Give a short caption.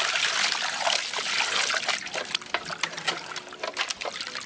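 Water poured from a plastic jug into a metal pot of raw chickens, splashing over the meat while hands scrub and slosh the birds in the water.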